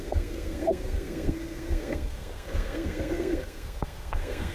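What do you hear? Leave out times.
Muffled underwater sound picked up by a camera strapped to a freediver's chest during a deep descent.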